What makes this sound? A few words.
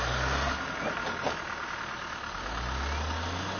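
SUV engine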